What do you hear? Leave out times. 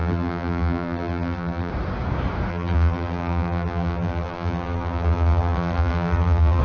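Airbus A321 jet engines on landing approach: a steady jet rush that swells as the aircraft draws near.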